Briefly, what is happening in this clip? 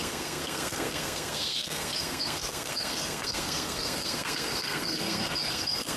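Small birds chirping repeatedly, short high calls in quick series, with two louder calls. A few faint crackles of footsteps on dry forest litter.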